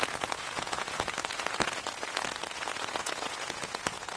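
Rain pattering on a tarp: many small, irregular drop taps over a soft hiss.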